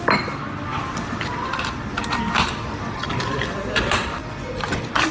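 Plastic lids being snapped onto two plastic iced-drink cups: three sharp clicks, with a few fainter clicks and rattles between them.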